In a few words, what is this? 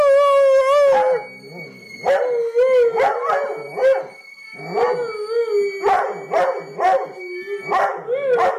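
dog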